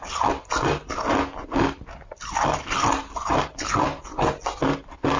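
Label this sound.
ice chewing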